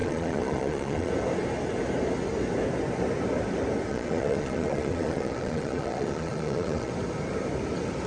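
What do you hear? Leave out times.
Hot tub jets churning and bubbling the water in a steady, loud rush.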